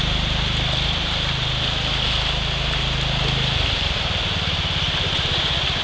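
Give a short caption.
Shallow river rapids rushing steadily over stones.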